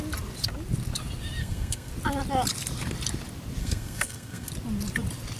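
Short fragments of casual voices from people sitting close together, with scattered small clicks and a steady low rumble underneath.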